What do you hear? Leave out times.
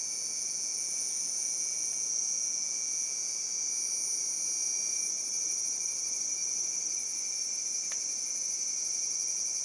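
Rainforest insect chorus.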